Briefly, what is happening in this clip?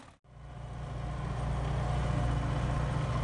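Belarus MTZ-82 tractor's four-cylinder diesel engine running as the tractor drives through snow.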